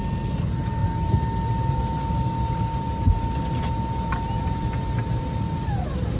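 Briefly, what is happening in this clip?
Steady low rumble of a vehicle heard from inside.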